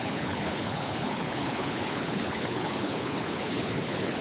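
Steady rushing of a river flowing over rocky rapids, an even hiss of water without breaks.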